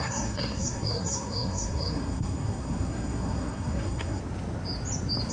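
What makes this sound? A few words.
songbird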